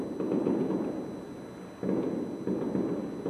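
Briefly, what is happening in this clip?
Aerial firework shells bursting one after another, heard from over a kilometre away as dull, low booms running into a continuous rumble. The bangs ease off briefly.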